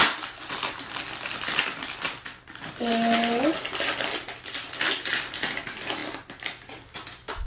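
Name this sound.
plastic packet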